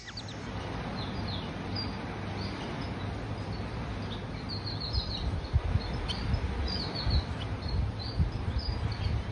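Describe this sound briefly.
Bengalese finches chirping.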